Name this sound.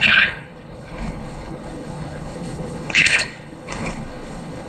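knock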